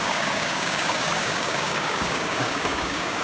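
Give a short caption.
Small forest stream running over rocks: a steady rush and splash of water.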